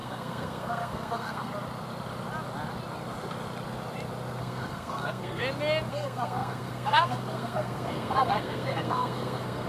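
Distant voices of cricket players calling out briefly across the ground, starting about halfway in, over a steady low hum.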